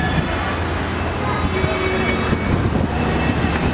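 City street traffic: a steady low rumble with high-pitched metallic squeals, strongest in the first second and fading, then returning faintly later on.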